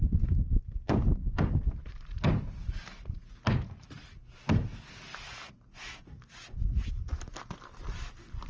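Engineered wood siding panel knocking against the shed wall as it is pushed and set into place: about five sharp knocks in the first half, then a brief rustling scrape and some low rumbling handling noise.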